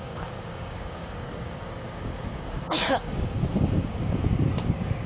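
A crane's engine running steadily. About two and a half seconds in there is a short, sharp burst of noise, and after it the engine sound gets louder and rougher.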